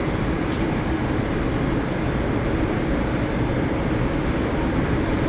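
Elevated people-mover tram approaching the platform, a steady rushing rumble as the train pulls in.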